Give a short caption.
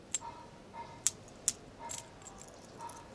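Metal jingling and clinking: a string of sharp, irregular clinks, several of them with a short ringing tone.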